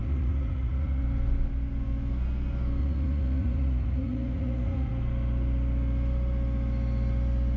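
Cat excavator's diesel engine and hydraulics running under load inside the cab as the bucket digs into a pile and lifts a load of material: a steady drone with a whine over it.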